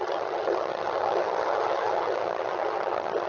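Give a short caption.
Harbour water lapping and gurgling against the quay and moored boats, a steady wash with a few light knocks.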